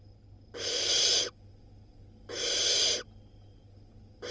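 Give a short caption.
Barn owl nestlings giving their long, rasping hiss begging calls, the 'snoring' of hungry owlets.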